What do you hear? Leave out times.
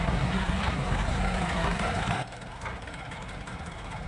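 Forced-air space heater running with a steady hum.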